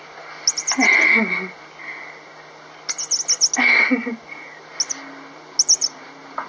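Blue plush squeaky bird cat toy chirping. It goes off twice about three seconds apart, each time a quick run of high chirps and then a louder bird call, with two shorter bursts of chirps near the end.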